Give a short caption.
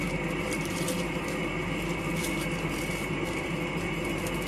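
Handheld cordless sewing machine running with a steady motor hum, broken by a few sharp clicks.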